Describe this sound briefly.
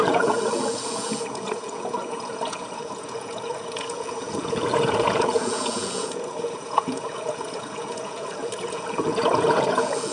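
A scuba diver's breathing through a regulator heard underwater.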